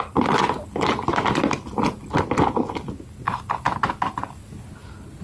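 A spork stirring boiling water into freeze-dried chili mac inside a foil-lined Mountain House pouch: the pouch crinkles and the spork scrapes and clicks irregularly, thinning out and stopping about four seconds in.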